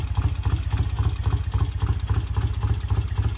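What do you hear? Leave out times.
1970 BSA A65 Lightning's 650cc twin-carburettor parallel-twin engine idling with a steady, even exhaust beat.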